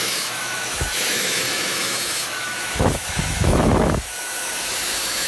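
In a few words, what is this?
vacuum cleaner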